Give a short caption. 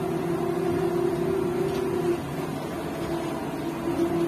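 Škoda 15Tr trolleybus heard from inside the cabin while driving: a steady electric whine with a lower hum and road rumble.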